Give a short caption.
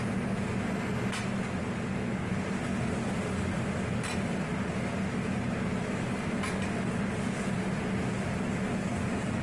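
Metal spatulas clicking and scraping irregularly against a large round flat-top griddle as food is tossed and chopped, over a steady low hum.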